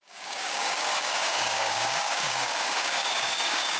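A large congregation applauding. The applause fades in over the first half second and then holds steady, with a voice briefly heard among it.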